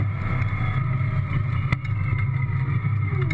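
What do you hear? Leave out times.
Toyota rally car heard from inside the cockpit, driven at speed on a gravel track: a loud, steady engine and drivetrain drone.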